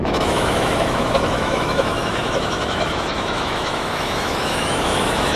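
Steel roller-coaster train running along its track, a steady rumbling whoosh that eases off slightly, with a faint rising whine in the second half.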